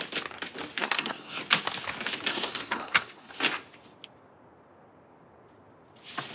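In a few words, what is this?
paper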